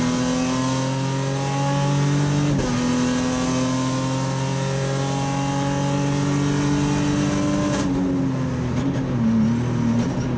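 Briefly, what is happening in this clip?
A race car's V6 engine heard from inside the cockpit at racing speed.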